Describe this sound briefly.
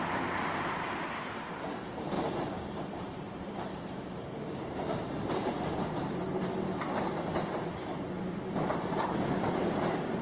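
Melbourne W-class tram running along street track, its steel wheels rolling over the rails.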